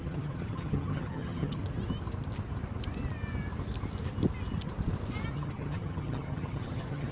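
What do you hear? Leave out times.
Wind rumbling on the microphone outdoors, with faint voices and chatter in the background and a few scattered clicks.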